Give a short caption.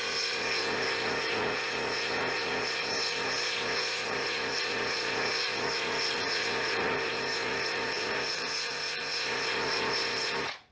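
Ryobi P737D 18-volt cordless inflator's small compressor running as it pumps a thermal expansion tank's air side up to 70 PSI, to match the house water pressure.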